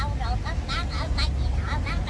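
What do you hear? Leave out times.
Steady rumble of road traffic with motorbikes and trucks passing, under indistinct talking nearby and a thin plastic bag rustling as greens are bagged.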